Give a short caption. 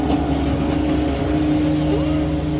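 Peterbilt concrete mixer truck's diesel engine running steadily at an even speed, a constant low hum.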